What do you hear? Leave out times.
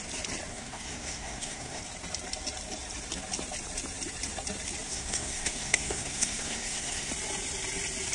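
Water poured from a plastic container into a diesel water pump's inlet pipe, splashing and trickling steadily as the pump is primed.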